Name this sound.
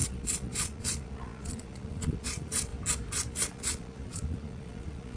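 ratchet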